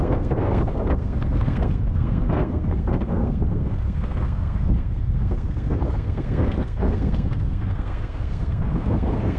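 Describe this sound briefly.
Wind buffeting the microphone of a camera on a mountain bike riding down a dirt trail, a steady low rush mixed with the tyres rolling over the dirt and the bike clattering on bumps.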